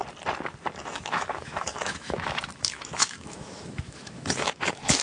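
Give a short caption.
Close-miked eating of saucy stir-fried yakisoba with glass noodles: wet chewing, lip smacks and mouth clicks, broken by a few louder, hissing slurps of noodles.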